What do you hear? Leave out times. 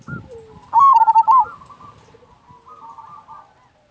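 Male zebra dove (perkutut) singing.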